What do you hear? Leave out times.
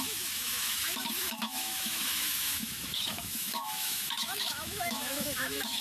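A metal spatula scrapes and knocks against the sides of a large metal pot as spiced potatoes and cauliflower are stirred, over a steady sizzle of the vegetables frying in oil and ghee. There are several sharp clinks, a few of which ring briefly.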